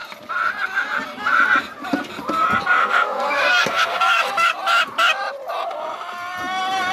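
Hens clucking and calling in the nest boxes, short broken calls throughout, with a few sharp knocks from the nest boxes being handled. Near the end one bird gives a single long drawn-out call.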